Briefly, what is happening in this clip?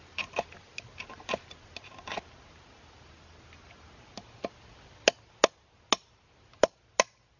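Irregular sharp chopping knocks.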